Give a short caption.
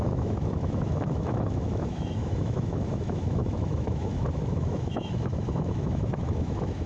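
Wind buffeting the microphone over the steady running of a moving vehicle.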